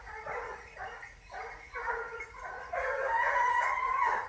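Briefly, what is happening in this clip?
A pack of hunting hounds baying, several voices overlapping, on the fresh trail of a wild boar.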